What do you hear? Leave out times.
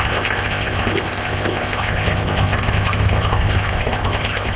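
Running water trickling and splashing steadily, with a low steady hum underneath that swells and fades.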